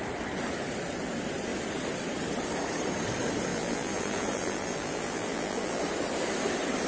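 Sea water washing and churning around shoreline rocks, a steady rushing noise.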